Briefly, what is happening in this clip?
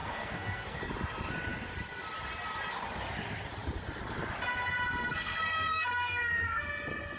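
Sirens of race escort vehicles sounding, several overlapping.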